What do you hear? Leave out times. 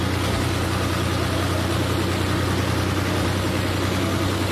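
Diesel tractor engine started on the key: a few clicks.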